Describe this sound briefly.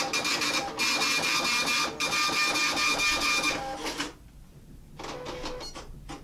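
Star SP700 impact dot-matrix receipt printer printing its self-test sheet: a fast, rasping chatter with a steady whine.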